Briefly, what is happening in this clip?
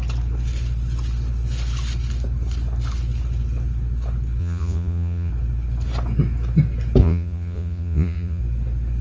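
A steady low hum of room noise.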